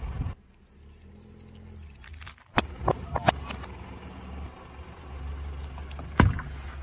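A car tyre rolls onto a cardboard drink carton and bursts it. A sharp crack comes about three seconds in, followed by a couple of smaller crackles, while the car's engine runs low underneath. Another sharp crack comes near the end.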